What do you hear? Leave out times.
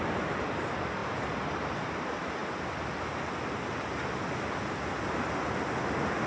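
Ocean surf breaking on the beach.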